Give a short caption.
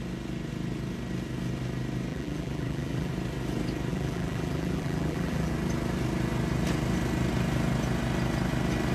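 Simplicity Coronet rear-engine riding mower running steadily while mowing.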